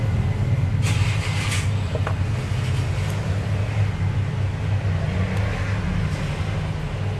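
Steady low hum, with a short scraping rustle about half a second in and a faint click just after, as the insulation is stripped off a thin cable's wires by hand.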